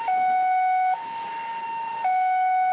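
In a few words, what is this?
siren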